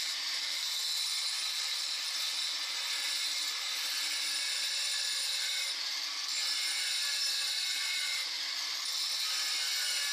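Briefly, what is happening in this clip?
Angle grinder fitted with a Ø125 mm diamond combination blade (Gift Duo II), grinding the edge of a granite slab. A steady high whine and grinding hiss that rise and dip slightly as the blade is moved along the stone.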